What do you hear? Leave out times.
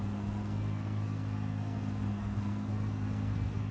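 Engine of a truck-mounted auger drill rig running steadily under load as the auger bores a foundation pier hole in soil.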